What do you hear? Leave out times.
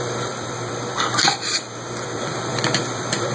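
Flathead screwdriver scraping and prying an old gasket off the metal body of a Holley 600 carburetor: scattered small clicks and scrapes, the gasket being worked loose in one piece, over a faint steady hum.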